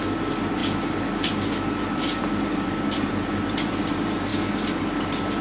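Short, dry scrapes of a painting tool laying thick oil paint onto a stretched canvas, a few strokes a second, over a steady low room hum.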